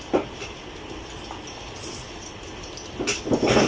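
A brief soft knock about a third of a second in, then near the end a louder rustle lasting under a second as a cloth sleeve brushes the recording device while an arm reaches across it.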